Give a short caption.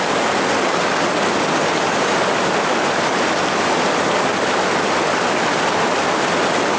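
A small mountain-stream waterfall pouring into a pool: a steady, unbroken rush of water.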